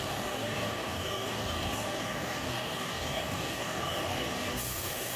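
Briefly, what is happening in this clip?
Air compressor running steadily.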